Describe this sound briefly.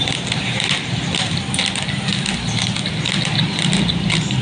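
Raw basmati rice grains crunched between the teeth.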